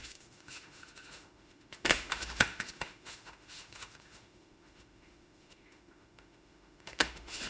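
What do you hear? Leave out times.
A deck of tarot cards being shuffled by hand.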